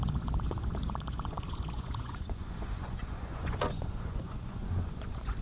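Baitcasting reel being cranked in, a fast run of fine ticks over a low rumble of the kayak on the water, with one sharp knock about three and a half seconds in.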